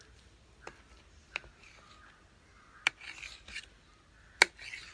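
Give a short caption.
Knife cutting through a fruit cake on a ceramic plate: about six sharp clicks of the blade against the plate.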